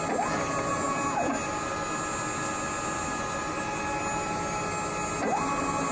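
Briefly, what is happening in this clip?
CNC router running.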